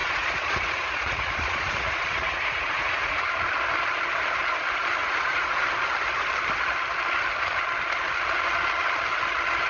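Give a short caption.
Steady rushing roar of wheels rolling fast on asphalt, mixed with wind, on a downhill run. A faint whine under it slowly falls in pitch.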